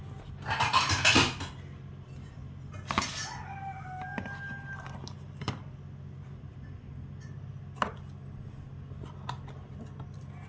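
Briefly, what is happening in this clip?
Utensils scraping and knocking against a plastic tub and a plate as set sago ongol-ongol is cut and lifted out.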